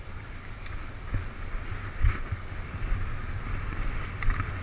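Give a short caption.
Mountain bike rolling down a rough dirt singletrack: a steady rumble and hiss of tyres and rattling bike.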